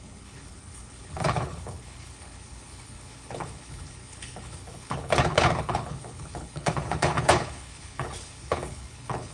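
A spatula scraping and knocking against a nonstick frying pan as sizzling ground meat is stirred and broken up. The clatters come irregularly and are busiest in the middle.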